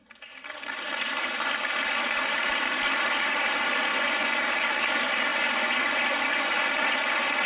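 Congregation applauding, building up over the first second and then holding steady and loud.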